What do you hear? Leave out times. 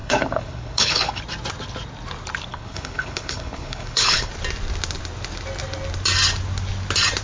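A wire skimmer scooping blanched bell pepper pieces out of a wok of hot water and tipping them onto a metal plate. It makes about six short scraping, rattling sounds spread across the stretch.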